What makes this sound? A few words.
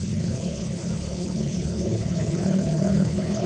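engine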